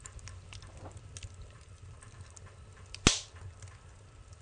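Wood fire burning in a firebox, crackling with scattered small pops and one sharp, loud pop about three seconds in, over a low steady rumble.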